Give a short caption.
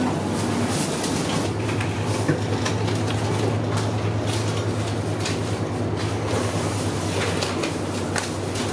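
Shop interior ambience: a steady low hum under scattered clicks, rustling and clatter.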